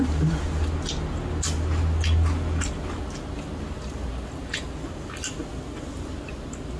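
Close-miked chewing of cold buckwheat noodles, with scattered sharp wet mouth clicks. A low hum fades out about two and a half seconds in.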